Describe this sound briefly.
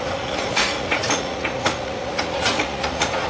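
A ladle stirring thick lentil-and-mutton stew in a steel pot, scraping and knocking against the pot's sides, over a steady hum.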